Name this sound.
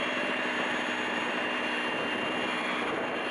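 RC helicopter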